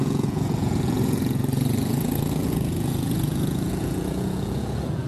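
Several quarter midget race cars, each with a small single-cylinder Briggs & Stratton Animal four-stroke engine, running together on track in a steady, overlapping drone.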